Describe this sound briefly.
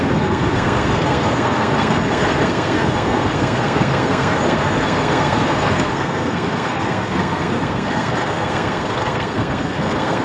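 Diesel engine of a passing Rhine inland cargo ship running steadily under way, a loud, even, deep-toned rumble.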